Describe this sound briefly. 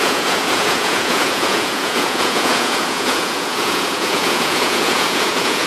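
Small waterfall pouring over rocks into a pool.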